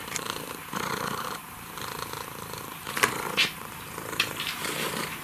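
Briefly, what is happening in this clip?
Domestic cat purring while being stroked.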